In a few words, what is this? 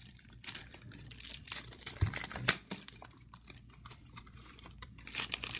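plastic wrap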